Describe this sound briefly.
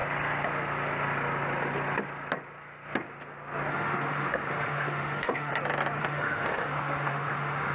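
Hydraulic rescue tools cutting into a car during a vehicle extrication, over the steady drone of the tool's power unit. Several sharp cracks and snaps come at uneven times as the metal gives.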